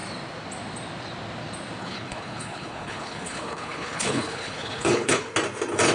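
A steady rush of background noise with a few faint high chirps. About four seconds in, a run of sharp clicks and metallic clanks follows at a gas stove: a lighter being struck, the burner lit, and cookware knocking on the grate.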